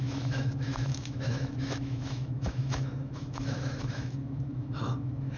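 A low steady drone under scattered soft footsteps and rustles on the forest floor, with a couple of short breaths near the end.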